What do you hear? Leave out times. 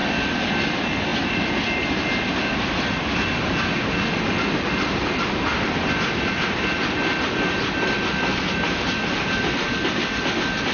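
Freight train rolling past at close range, its wheels clacking over the rail joints, with a diesel locomotive passing mid-train. Several steady high-pitched ringing tones sound above the wheel noise throughout.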